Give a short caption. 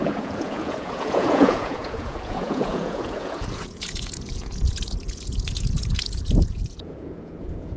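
Waves washing on a beach in repeated swells, with wind rumbling on the microphone.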